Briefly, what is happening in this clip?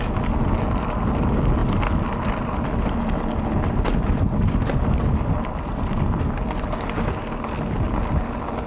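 Wind rushing over the microphone and the rumble of a mountain bike riding over cracked, patched asphalt, with a few sharp clicks and rattles from the bumps.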